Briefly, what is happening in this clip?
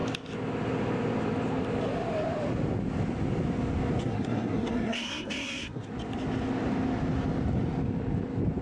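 A steady machine drone holding one constant pitch, over general crowd chatter.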